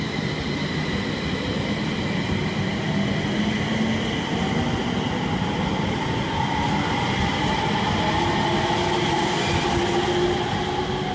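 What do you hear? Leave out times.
JR East 701 series electric train pulling away from the platform. Its inverter and traction motors give a whine that climbs in pitch as it gathers speed, over the rumble of wheels on rail.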